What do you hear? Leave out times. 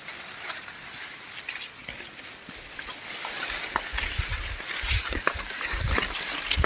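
Leaves and twigs of a calamansi tree rustling as its branches are pulled and handled, with scattered clicks and snaps over a steady hiss.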